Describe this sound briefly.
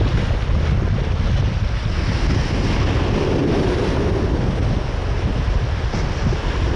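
Wind buffeting the microphone over the wash of waves.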